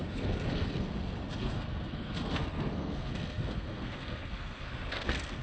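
Wind buffeting the microphone of a camera on a moving bicycle, a steady low rumble, with a few faint clicks.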